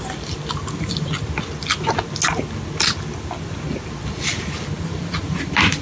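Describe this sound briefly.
Close-up mouth sounds of a person biting and chewing breaded fried pork chop: irregular sharp crunches and wet chewing clicks.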